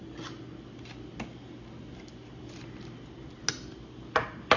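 Trading cards being handled and slid into rigid plastic top loaders: faint clicks at first, then three sharper plastic clicks and scrapes close together near the end.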